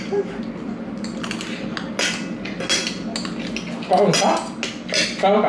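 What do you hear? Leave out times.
Spoons and forks clinking and scraping against plates during a meal, in many small irregular clicks.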